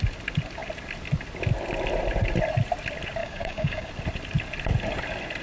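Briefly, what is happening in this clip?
Underwater sound picked up by a snorkeler's camera.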